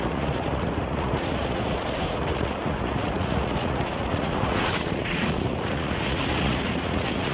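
Wind rushing over the microphone of a moving vehicle, a steady roar of noise with a brief brighter hiss about five seconds in.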